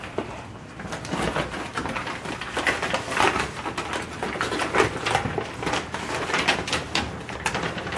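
Sheets of paper rustling and crackling as several people unfold letters, a dense run of quick crinkles starting about a second in.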